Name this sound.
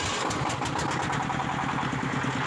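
diesel engine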